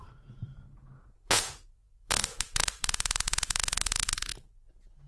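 A person breaking wind: a short puff about one and a half seconds in, then a longer fluttering fart with rapid pulses lasting about two seconds.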